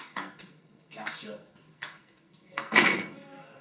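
Ping-pong ball clicking off paddles and table during a rally, a few sharp hits roughly a second apart, the loudest about three seconds in.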